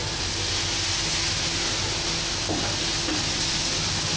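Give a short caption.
Browned onions and seared liver sizzling in frying pans on a gas hob, with a steady hiss.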